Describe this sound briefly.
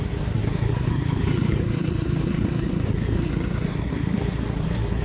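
A jet airliner's engines whining on the apron, several steady high tones over a low rumble.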